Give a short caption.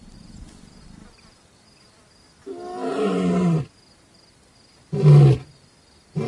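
Male lion roaring.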